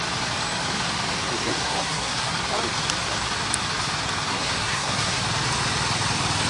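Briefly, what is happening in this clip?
Steady outdoor background noise.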